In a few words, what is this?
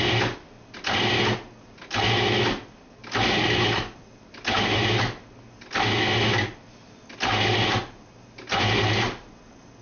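food processor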